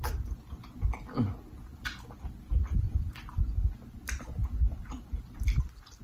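Close-miked chewing and biting of king crab leg meat: repeated wet mouth sounds with a few sharp clicks every second or two.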